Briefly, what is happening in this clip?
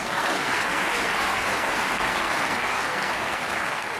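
Audience applauding in a concert hall. The applause breaks out suddenly.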